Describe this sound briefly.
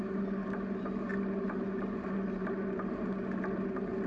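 Bicycle in motion.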